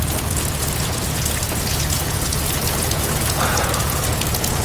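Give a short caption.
Steady rain falling, a dense patter of fine drops, over a steady low hum.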